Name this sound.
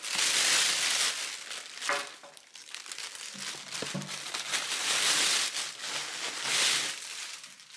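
plastic bag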